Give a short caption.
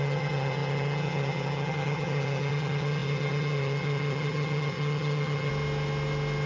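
Helicopter running with its rotor turning, heard from inside the cabin: a loud, steady drone with a strong low hum and several steady whines above it.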